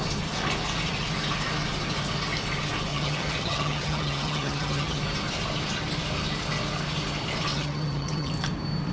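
Steady commercial-kitchen background noise: an even hiss over a low hum, with a couple of faint knocks about midway. The hiss thins out near the end.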